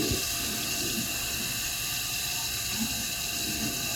Sound effects > Natural elements and explosions
WATRFizz-Samsung Galaxy Smartphone, MCU Antacid, Tablet, Drop, Fizz Nicholas Judy TDC
An antacid tablet drop with a plop and fizzing.
antacid, drop, fizz, Phone-recording, plop, tablet